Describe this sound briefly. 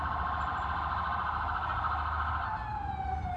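Emergency vehicle sirens in city traffic.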